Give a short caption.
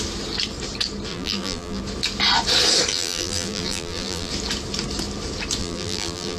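Wet, sticky squelching and tearing of braised lamb leg bone pulled apart with plastic-gloved hands, with chewing.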